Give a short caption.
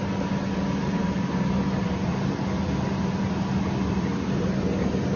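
A steady, even machine hum with hiss.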